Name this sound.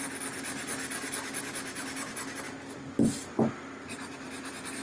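marker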